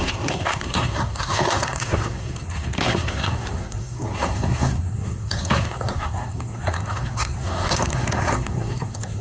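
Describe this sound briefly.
Dry, thin wood veneer sheets being gathered and stacked by hand: scattered sharp clacks as sheets knock together, with rustling in between.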